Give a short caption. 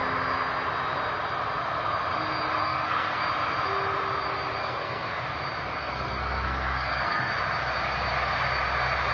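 Boeing 747-400 jet engines running on the runway: a steady rushing noise with a thin high whine above it and a low hum beneath, swelling only slightly.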